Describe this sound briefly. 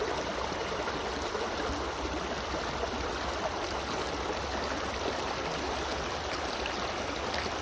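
Shallow rocky creek rushing steadily over and around stones.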